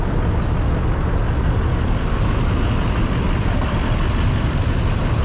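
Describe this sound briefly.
Road vehicle driving.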